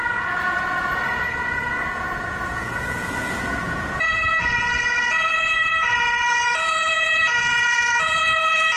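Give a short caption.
German emergency-vehicle two-tone sirens (Martinshorn) alternating between a high and a low note.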